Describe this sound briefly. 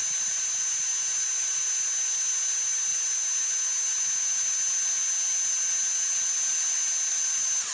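Dyson cordless stick vacuum running at a steady speed, with a high-pitched motor whine over rushing air.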